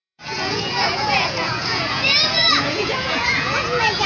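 Children's voices shouting and squealing at play, starting about half a second in, with one loud, high-pitched squeal just past the middle.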